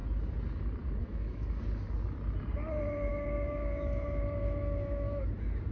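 A single long call held on one steady pitch for about two and a half seconds, starting about three seconds in, over a steady low outdoor rumble.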